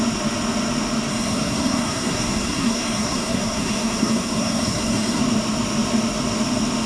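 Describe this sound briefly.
Old Vaillant combi boiler firing, its burner running at full rate while the burner gas pressure is being set: a steady rushing noise with a low hum.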